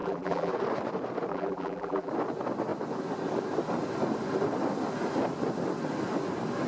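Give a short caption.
Harbour ferry engines running with a steady drone over rushing water and wind.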